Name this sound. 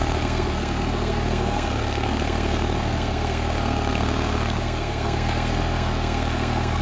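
tractor engine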